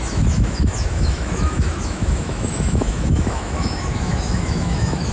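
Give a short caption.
Outdoor evening ambience.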